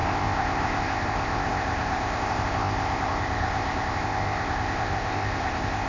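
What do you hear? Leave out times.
New Holland Dabung 85 tractor's four-cylinder diesel engine running steadily under load, powering a wheat thresher through its PTO, with the thresher's drum whirring in the mix.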